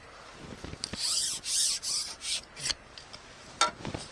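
Rasping, rustling scrapes and a few sharp clicks as a carbon fishing pole is handled while a hooked roach is played in.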